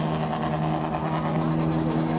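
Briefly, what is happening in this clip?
Off-road race vehicle engines running loudly.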